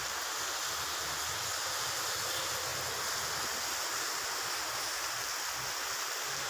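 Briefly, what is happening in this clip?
Heavy rain falling steadily on a wet road, a continuous hiss.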